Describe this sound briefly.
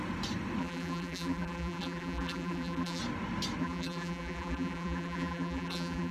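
Perforated metal spatula scraping, tossing and clinking against a wok during stir-frying, with frequent irregular sharp clinks.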